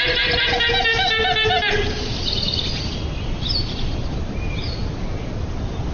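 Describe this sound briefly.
A llama calling.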